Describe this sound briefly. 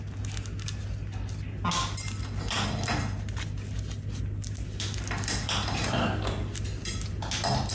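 Sulphur-crested cockatoo chewing and tearing at a fabric toy with its beak.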